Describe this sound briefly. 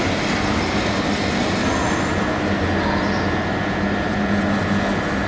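Train running through a station, heard from on board: a steady rumble of wheels on rail with a constant low hum underneath.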